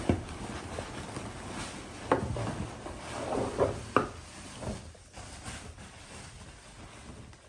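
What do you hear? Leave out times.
Plastic air-cushion packaging and bubble wrap rustling and crinkling as they are handled and pulled out of a cardboard box.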